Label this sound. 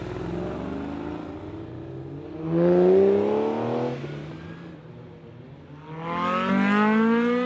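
car engine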